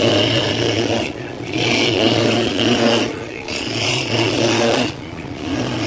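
Motorised coconut grater running, its sound swelling and easing off in a regular cycle about every two seconds over a steady electric hum.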